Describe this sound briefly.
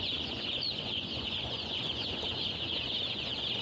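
A crowd of young chicks peeping nonstop in a dense, high chorus.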